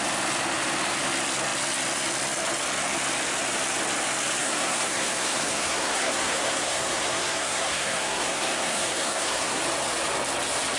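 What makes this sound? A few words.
tractor engine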